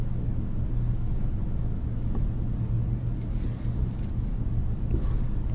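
Steady low hum of room background noise, with a few faint light clicks about halfway through.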